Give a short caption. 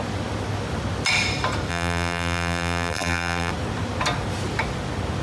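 Sharp metallic clicks and clinks of brake pads being worked into a disc brake caliper bracket, where they will not line up. Five knocks, each with a brief ring.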